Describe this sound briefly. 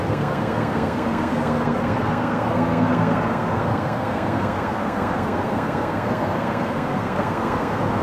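MBTA commuter train pulling away: the steady rumble of the diesel-hauled train rolling on the rails, with a faint high whine early on.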